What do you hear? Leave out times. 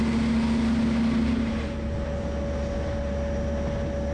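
Diesel freight locomotive running with a steady engine hum and a strong low steady tone.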